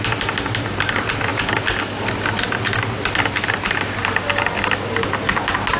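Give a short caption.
Rapid typing on a custom mechanical keyboard, fast continuous key clacks with a few short pauses, as a sound comparison of three different keycap sets.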